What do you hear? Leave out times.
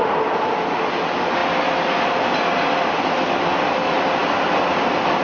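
Steady, loud forge-shop machinery noise, an even din with a few faint held tones, from the plant around a fully hydraulic die forging hammer standing between blows. No hammer strike is heard.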